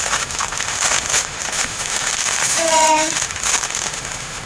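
Plastic courier pouch and bubble wrap crinkling and crackling as a parcel is torn open and unwrapped by hand. A short voice-like tone comes about three seconds in.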